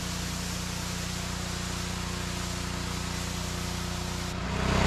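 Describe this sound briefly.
Pressure washer running: a steady hiss of spray over a low, even motor hum.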